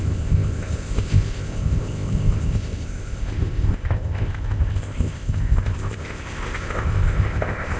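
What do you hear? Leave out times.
Mountain bike riding a dirt trail, heard through an action camera: wind rumbling over the microphone, with tyre noise and scattered clicks and rattles from the bike.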